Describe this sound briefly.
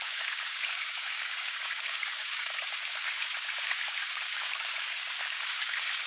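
Shallow stream running steadily over stones, with irregular small splashes and drips from a person wading and working with his hands in the water.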